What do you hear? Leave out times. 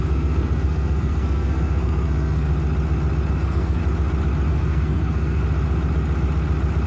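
Pakistan Railways ZCU-30 diesel-electric locomotive idling at a standstill, a steady deep engine drone.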